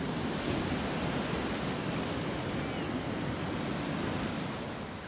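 Ocean surf washing onto a sandy beach: a steady rushing noise that eases slightly near the end.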